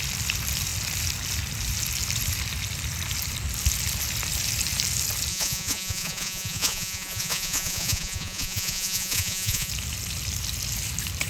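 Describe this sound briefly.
Flour-coated meat pieces frying in hot oil in a steel pan over a wood fire: a steady sizzle full of fine crackles.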